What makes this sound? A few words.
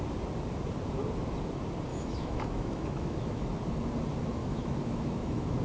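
outdoor ambience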